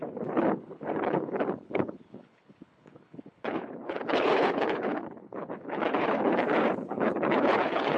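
Wind buffeting the camera microphone in gusts: several short gusts, a brief lull just before halfway, then louder, almost unbroken buffeting through the second half.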